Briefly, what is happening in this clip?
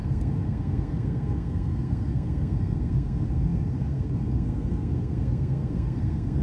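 Steady cabin rumble of a Boeing 757-200 in flight: engine and airflow noise heard from inside the cabin, deep and even throughout, with a faint steady tone above it.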